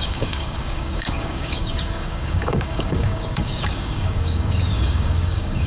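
A low steady hum that grows stronger about halfway through, with a few sharp clicks as a spinning reel is worked to retrieve a bait from a small fishing boat.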